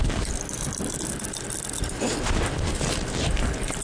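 Cola-flavoured popping candy crackling and fizzing in the mouth: a run of small irregular pops and clicks, along with chewing and mouth sounds.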